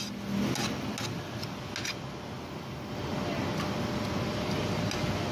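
Metal spoon and fork clinking against a ceramic soup bowl and plate: a few sharp clinks, most in the first two seconds and one more near the end, over a steady low background hum.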